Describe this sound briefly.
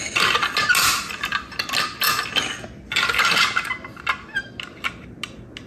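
Hard plastic toy pieces clicking and clattering as a figure and toy train carriages are handled, fitted together and set down on a stone countertop. The clicks come in bursts with short quiet pauses between them.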